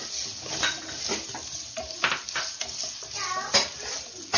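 Chopped onions sizzling in hot oil, with the clicks and scrapes of a wooden spatula stirring them in a non-stick pan; a couple of sharper knocks of the spatula near the end.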